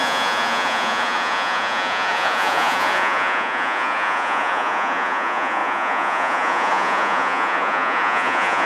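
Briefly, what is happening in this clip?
Road traffic.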